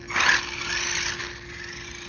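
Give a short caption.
HBX Ratchet 1/18-scale 4x4 RC buggy's electric motor whining and tyres hissing on asphalt as it makes repeated high-speed passes, the pitch rising and falling with each pass.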